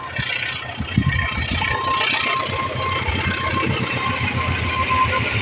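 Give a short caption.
Diesel-electric locomotive of a KAI passenger train approaching and running past, its engine rumble growing stronger as it nears, with a thin steady whine above it.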